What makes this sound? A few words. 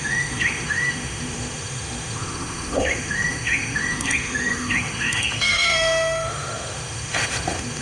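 bird chicks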